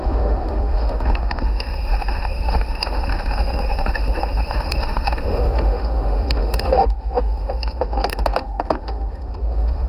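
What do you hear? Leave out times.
Mountain bike ridden over a dirt and gravel track, heard from a camera mounted on the bike: a steady, heavy low rumble of tyres and wind on the microphone, with frequent knocks and rattles as the bike goes over bumps.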